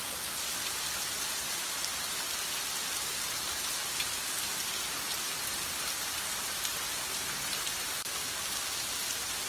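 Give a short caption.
Heavy typhoon rain falling steadily: a dense, even hiss of rain on the ground, with a few sharper drop ticks now and then.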